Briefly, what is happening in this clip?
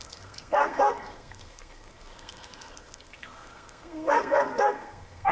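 A dog barking in four short runs of quick yaps, over the steady sizzle of battered fish and morel mushrooms deep-frying in oil in a cast iron skillet.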